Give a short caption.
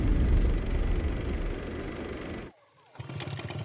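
Two-stroke Yamaha F1ZR motorcycle engine running, heard in short edited clips.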